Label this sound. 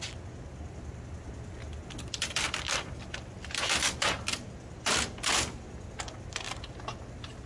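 vinyl decal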